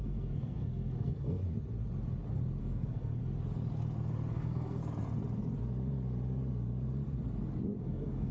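Kawasaki Ninja 1000SX's inline-four engine running at idle with a steady low hum.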